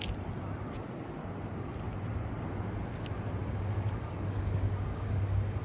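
Steady outdoor rushing noise with a faint low hum underneath and a single light click about halfway through.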